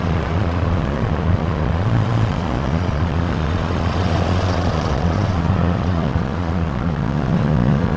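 Cars driving past close by one after another: a steady run of engine hum and tyre noise, swelling as one goes by about halfway through.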